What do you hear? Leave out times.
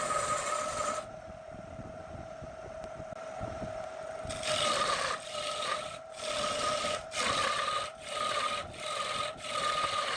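A turning tool cutting a large wooden blank spinning on an electric wood lathe: a rough scraping rasp of steel on wood, over the lathe's steady whine.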